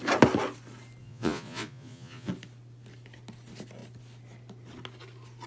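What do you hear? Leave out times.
Hands untying and pulling a ribbon off a Louis Vuitton cardboard gift box: rustling and light taps on the box.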